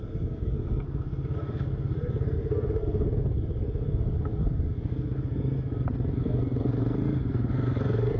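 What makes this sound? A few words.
motorcycle engine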